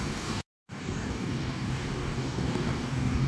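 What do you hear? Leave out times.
Double-decker bus engine pulling away and driving close past.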